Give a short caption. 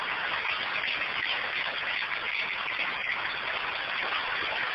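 A raccoon eating dry cat food from a dish.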